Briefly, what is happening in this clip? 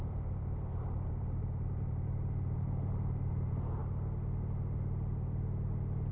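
Indian Chief's Thunder Stroke 111 V-twin engine running at a steady cruise through a Freedom Performance exhaust, a continuous low rumble heard from the rider's seat.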